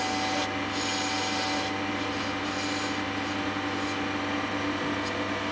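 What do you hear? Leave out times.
Wood lathe running with a steady motor hum while a turning tool cuts the spinning wood blank, giving a scraping, hissing cut that swells and eases as the tool takes its passes.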